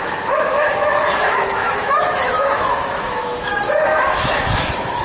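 Overlapping animal calls: short high chirps repeating several times a second over lower calls that bend up and down in pitch, with a low thump about four and a half seconds in.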